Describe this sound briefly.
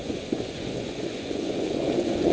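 Crackly rustling and crunching picked up by a helmet-mounted camera's microphone as its wearer climbs on foot up a steep snow slope.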